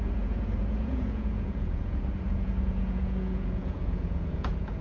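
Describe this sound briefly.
Scania N230UD Omnicity double-decker bus heard from on board: its five-cylinder diesel engine and drivetrain run at a steady pace with a held whine over low road rumble.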